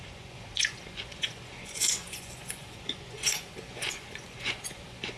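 Close-up crunching of raw celery with peanut butter being chewed: a series of separate sharp, crisp crunches, the loudest about two seconds in, over a faint steady low hum.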